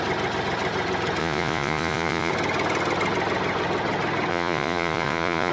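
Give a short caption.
A motor vehicle engine idling steadily.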